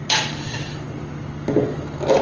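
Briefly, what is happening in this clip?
Kitchenware being handled.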